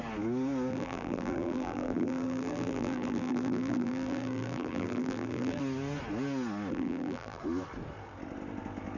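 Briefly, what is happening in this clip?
Enduro dirt bike engine running on a trail.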